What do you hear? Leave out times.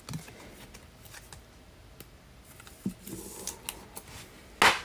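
Rigid clear plastic card holder being pressed shut around a trading card: faint handling rustles.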